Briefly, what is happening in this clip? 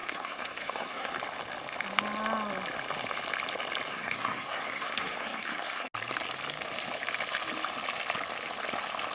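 Whole fish shallow-frying in hot oil in a wok: a steady sizzle full of small crackles and spits.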